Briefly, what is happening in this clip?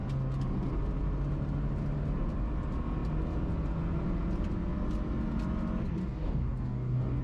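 Rally car's engine running hard under load on a gravel stage, heard from inside the cabin.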